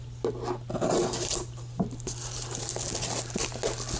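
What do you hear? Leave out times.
Plastic wrap being torn and crinkled off a sealed hockey card box, with scattered sharp rips, rustles and taps of the cardboard box being handled. A faint steady low hum runs underneath.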